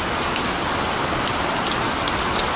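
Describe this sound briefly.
Gentle rain falling steadily: an even hiss of rain with scattered sharp ticks of single drops.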